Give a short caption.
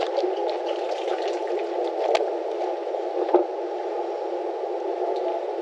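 Fillet knife cutting through a large fish on a cleaning table: scattered small clicks and scrapes of the blade over a steady hiss.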